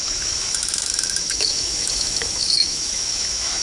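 Insects chirring in a steady, high-pitched chorus, with a short run of rapid clicks about a second in.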